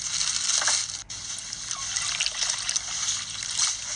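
Liquid poured from a metal bowl onto grated coconut in a metal basin, trickling and splashing.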